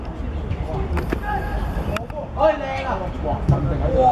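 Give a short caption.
Players and onlookers shouting across an outdoor football pitch in short calls, over a steady low rumble, with a few sharp knocks.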